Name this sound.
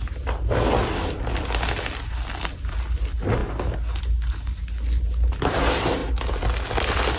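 gym chalk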